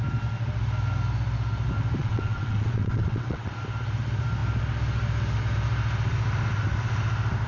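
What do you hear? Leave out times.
Diesel engine of heavy earthmoving machinery running steadily.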